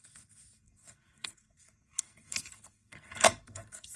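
Cardstock being slid and lined up on a paper trimmer: soft scrapes and rustles with pauses between them, and one louder brief knock or click about three and a half seconds in.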